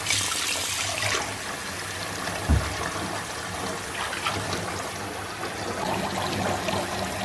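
Water running from a tap into a bathtub as it fills, a steady rush, with one dull thump about two and a half seconds in.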